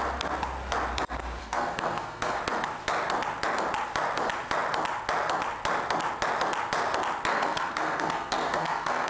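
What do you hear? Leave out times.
Table tennis ball in a fast rally.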